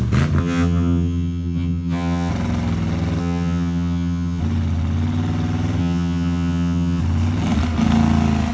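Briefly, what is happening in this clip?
Off-road 4x4 truck engines revving hard under load as the trucks churn through deep mud with spinning wheels.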